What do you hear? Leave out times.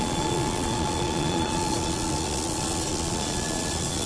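Boeing 777-200ER trailing-edge flap drive running as the flaps extend: a steady mechanical whine with several fixed tones.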